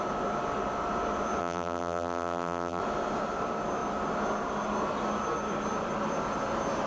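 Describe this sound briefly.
Asquith Butler CNC bed mill running under power.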